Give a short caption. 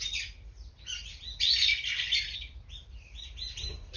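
Songbirds calling at a feeding spot.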